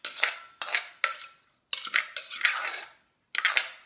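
Spoon scraping around the inside of an earthenware mortar, scooping out pounded long-bean salad in a run of short scrapes with brief pauses between them.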